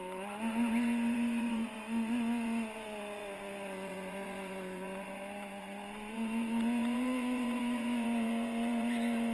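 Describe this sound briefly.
Stunt motorcycle engine revving, heard close from a camera mounted on the bike.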